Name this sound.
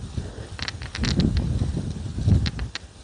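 wind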